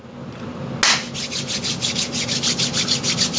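One sharp hand clap, then hands rubbed briskly together, about seven quick scratchy strokes a second.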